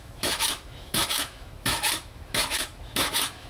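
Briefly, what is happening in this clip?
Pogo stick bouncing on a stone patio: a steady rhythm of hops, each landing and spring stroke giving a sharp metallic click.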